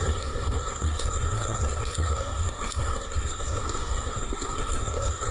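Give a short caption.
Steady low fluttering rumble with a thin high-pitched whine over it, and a few soft clicks of fingers picking food off a ceramic plate.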